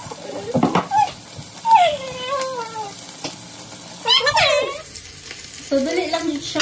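Salmon fillets sizzling as they fry in butter in a pan, a steady hiss throughout. A high voice, likely the child at the stove, breaks in several times with short sliding calls.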